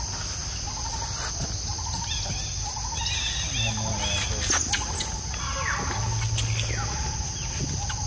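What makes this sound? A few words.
insects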